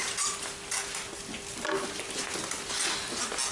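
Scattered light knocks, clicks and shuffling of people moving about and settling into chairs at a table, with a louder knock about one and a half seconds in, over a faint steady hum.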